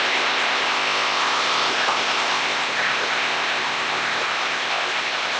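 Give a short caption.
Storm surf: waves breaking on a rocky shore in a steady, unbroken rush of noise.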